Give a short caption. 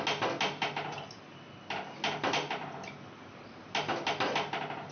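Metal spoon clinking and scraping against a paniyaram pan while its cups are greased with oil. It comes in four runs of quick taps and rattles, the last one the longest.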